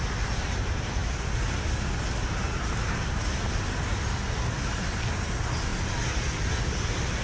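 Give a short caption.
Steady low rumble of road traffic.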